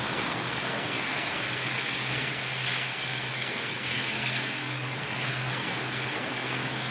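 Vibratory finishing machine running steadily while polishing bearing rollers: a constant low hum under a dense, even hiss of parts and media churning in the bowl.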